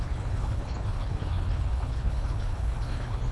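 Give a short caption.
Outdoor ambience.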